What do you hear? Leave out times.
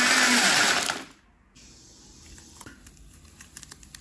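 High-speed blender running, grinding a milk and ice mix down to a slush.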